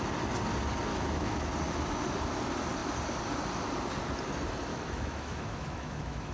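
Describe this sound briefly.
Carrier central air conditioner outdoor condensing units running.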